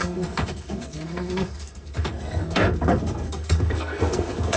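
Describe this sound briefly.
Pigeons cooing in a small wooden loft, with a string of sharp knocks and clatter from a bird being handled.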